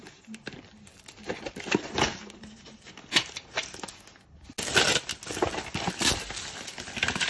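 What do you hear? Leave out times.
Cup-noodle packaging being unwrapped and opened by hand.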